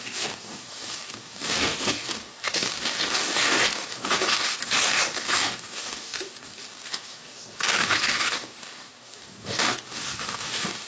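Bubble mailers and cardboard mailers rustling and crinkling as they are handled and slid into a fabric tote bag, with several louder rustles.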